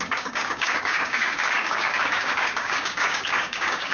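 Audience applauding, many hands clapping at once. The clapping thickens within the first second and then holds steady.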